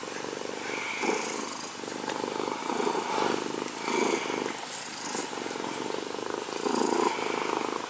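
Domestic cat purring faintly while its head and chin are scratched by hand. The purr swells and fades in slow waves, roughly once a second.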